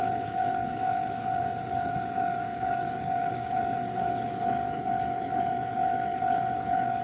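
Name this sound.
crossing alarm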